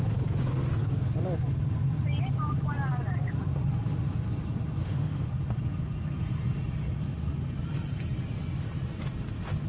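A steady low engine-like rumble runs throughout, with a faint high steady whine above it. About one and a half and two and a half seconds in come a few short pitched calls or voice sounds.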